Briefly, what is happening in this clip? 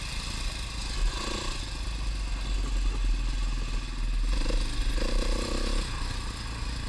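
A trail bike's engine running as the bike is ridden along a rough dirt track, under a steady rush of noise.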